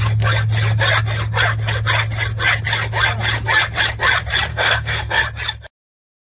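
Hand file rasping back and forth across the metal hub of a new folding boat propeller as it is filed to fit, about four strokes a second over a steady low hum. It cuts off suddenly near the end.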